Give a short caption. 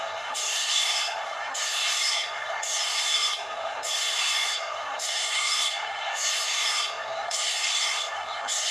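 Electric motor-driven abrasive wheel grinding the steel teeth of a long sawmill saw blade, sharpening it tooth by tooth.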